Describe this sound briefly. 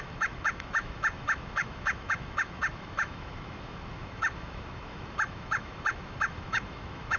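Pileated woodpecker calling.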